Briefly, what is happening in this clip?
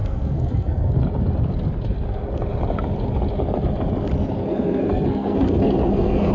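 A motorboat engine speeding past on open water.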